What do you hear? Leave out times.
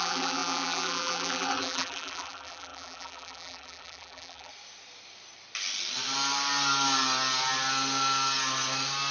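Handheld electric power tool running against a metal ammunition box, its pitch wavering as it bears on the metal.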